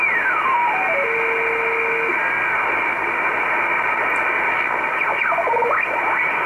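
Shortwave receiver static in upper-sideband mode as the Icom communications receiver is tuned across the 10 MHz band: a steady hiss with carrier whistles sliding past. One whistle falls in pitch in small tuning steps, holds a low tone for about a second and stops. More brief whistles sweep up and down about five and a half seconds in.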